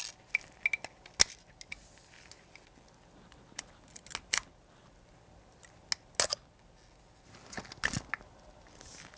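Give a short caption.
Sharp, irregular clicks, taps and scrapes of pliers, tweezers and gloved fingers on a rusted model car's metal body and plastic interior parts as it is being taken apart.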